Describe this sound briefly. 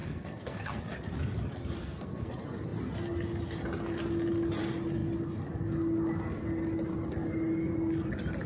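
City street ambience: a steady low rumble of distant traffic and town noise, broken by a few sharp clicks and knocks.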